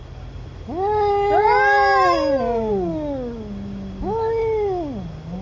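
Domestic cats caterwauling in a hostile standoff: long drawn-out yowls, two overlapping, starting about half a second in, each rising and then sinking slowly in pitch. A shorter yowl follows, and a brief one near the end.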